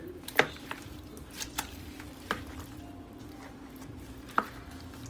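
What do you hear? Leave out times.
Kitchen dishes and utensils clinking and knocking.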